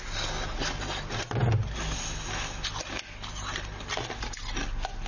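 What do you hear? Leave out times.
Coloured ice being bitten and crunched close to the microphone: a dense run of cracks and crunches.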